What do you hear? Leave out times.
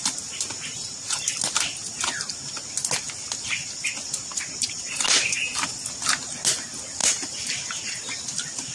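Small open wood fire crackling: irregular sharp snaps and pops.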